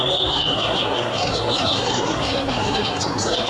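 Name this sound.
birds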